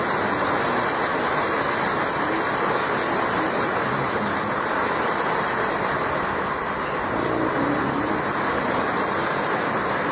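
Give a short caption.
Heavy tropical rain falling, a steady dense hiss with no break.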